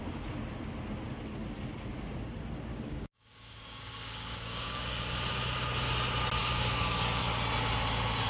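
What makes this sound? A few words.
halftrack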